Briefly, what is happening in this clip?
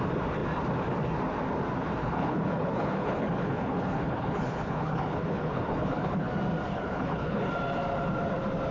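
Interior noise of a C751B metro train car running on the line: a steady rumble of wheels and running gear.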